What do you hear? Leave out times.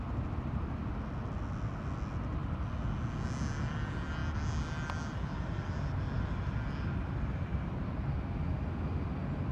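Airbus A319 jet engines at low taxi thrust as the airliner taxis after landing.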